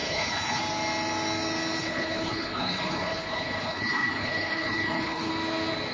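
ACCURL 110-ton CNC hydraulic press brake running very, very quiet: a steady hum from its hydraulic pump drive, with whining tones that start and stop a few times as the machine works.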